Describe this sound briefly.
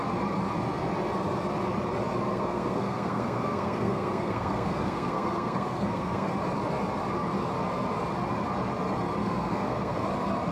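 Propane torch burner running steadily with a constant rushing noise while charring the underside of wooden roof boards and rafters.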